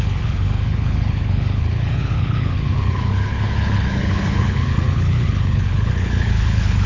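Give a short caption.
Large motorcycles riding slowly around cones.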